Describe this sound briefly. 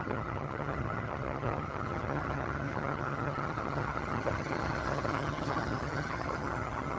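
Steady rush of wind and road noise with a two-wheeler's engine running, heard from the moving bike.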